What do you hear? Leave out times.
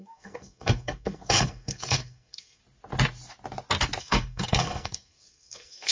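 Paper trimmer cutting a small square of patterned paper: clusters of clicks and scrapes as the blade head is worked along its rail and the paper is handled.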